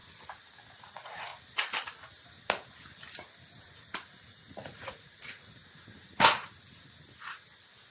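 Clicks and knocks of plastic jewellery boxes and earrings being handled and opened on a tray, several scattered taps with one sharp knock about six seconds in. A steady high chirring runs in the background.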